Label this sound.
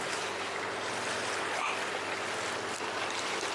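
water lapping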